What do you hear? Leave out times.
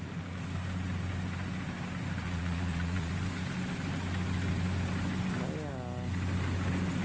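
Kubota combine harvester's diesel engine running steadily under load while cutting rice, a loud, even low hum.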